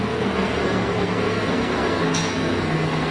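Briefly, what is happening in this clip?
Modified twin-cylinder garden tractor engine idling low after its full-throttle pull, under steady arena noise.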